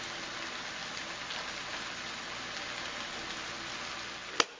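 Cut okra frying in a stainless steel pan: a steady sizzling hiss with faint crackles. A single sharp click comes near the end, just before the sound cuts off.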